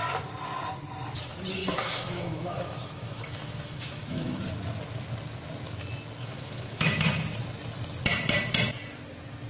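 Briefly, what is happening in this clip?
A slotted metal spoon stirring rice through boiling stock in an aluminium pot, scraping against the pot in about five short bursts over a steady low rumble.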